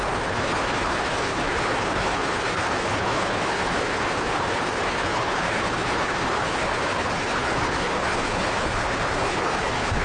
Sony PCM D100 with built-in mics